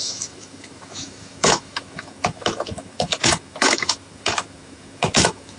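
Typing on a computer keyboard: a short, irregular run of sharp key clicks, the first the loudest, over a faint steady hum.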